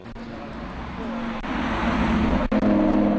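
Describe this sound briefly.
Tuned Volkswagen and Audi cars accelerating away one after another. Each engine's note climbs with the revs and drops at gear changes.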